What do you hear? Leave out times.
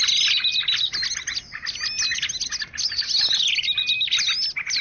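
A busy chorus of many small songbirds: overlapping chirps, fast trills and repeated down-slurred calls, an Indonesian bird-lure (pikat) recording made to draw small birds in.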